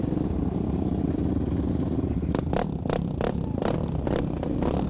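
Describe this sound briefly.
Yamaha Raptor 700R sport quad's single-cylinder four-stroke engine, fitted with an aftermarket exhaust, running under throttle as it is ridden along a dirt trail, its pitch rising and falling with the throttle.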